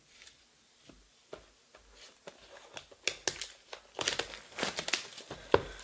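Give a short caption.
Plastic shrink wrap being torn and crinkled off a sealed trading-card hobby box.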